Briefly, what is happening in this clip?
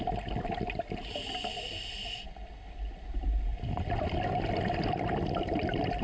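Scuba diver breathing through a regulator underwater: short hissing inhalations from the regulator alternate with longer spells of exhaled bubbles bubbling out, about five breaths in all.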